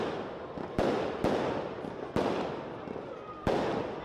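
Aerial firework shells bursting overhead: five sharp bangs at irregular intervals, each followed by an echoing rumble that dies away. A faint short whistle comes just before the last bang.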